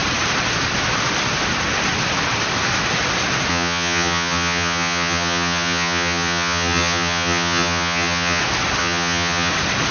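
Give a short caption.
Steady, even background hiss with no distinct events, like rain or running water.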